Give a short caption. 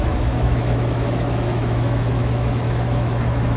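Tractor engine running steadily under load with a forage chopper cutting and blowing corn: a constant low engine hum under a dense rushing noise.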